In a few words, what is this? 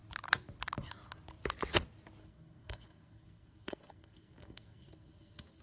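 handling noise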